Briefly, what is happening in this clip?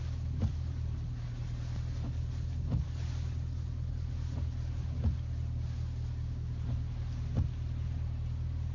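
Car engine idling, a steady low hum heard inside the cabin.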